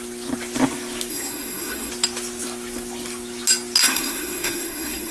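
A spoon clinks twice against a glass cup, sharp and high, about three and a half seconds in, over a steady low electrical hum, with a few fainter ticks earlier on.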